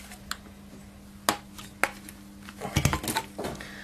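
Hard plastic clicks and knocks as a vacuum hose handle fitting is pressed at its locking lugs and popped off the hose: a sharp click about one and a half seconds in and a quick cluster of clicks near the end.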